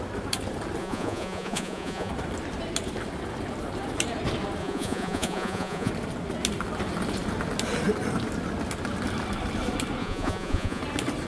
Street atm
Pedestrian street in Birmingham, UK. You can hear the seagulls. Recorded with Zoom H5.
city, field-recording, street